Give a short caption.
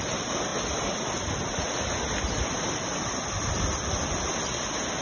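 Waterfall pouring down a sea cliff onto a beach: a steady rushing of water.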